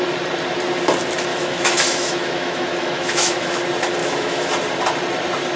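Cellophane-wrapped chocolates crinkling and lightly tapping as they are set by hand on a serving tray, with a few short crackles and a sharper tick about a second in, over a steady faint hum.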